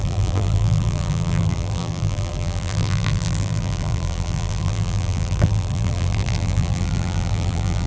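A car engine idling steadily, with a low even hum and a brief rise in the engine note between about a half and one and a half seconds in.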